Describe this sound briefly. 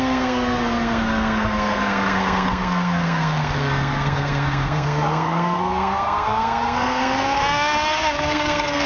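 Kawasaki ZX-10R's inline-four engine heard from the rider's seat under hard riding on a track: its pitch climbs under acceleration and falls when braking for corners.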